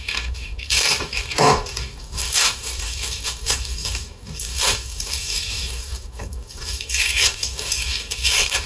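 Wrapping being torn and crinkled by hand as candles are unwrapped, in short rustling strokes, with one sharp tap about one and a half seconds in.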